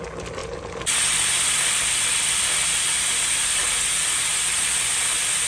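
Pressure cooker at full pressure, steam hissing steadily out past its weighted valve. The hiss starts suddenly about half a second in.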